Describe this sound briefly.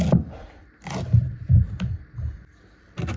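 Large kitchen knife cutting into a green coconut's husk and shell on a wooden cutting board.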